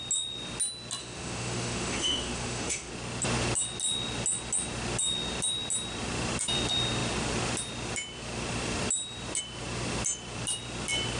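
Small bossed gongs of a kulintang struck again and again with a thin stick: a quick, uneven run of sharp metallic taps, each leaving a short, high ring.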